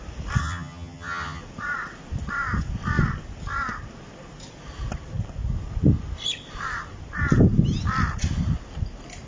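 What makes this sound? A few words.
crow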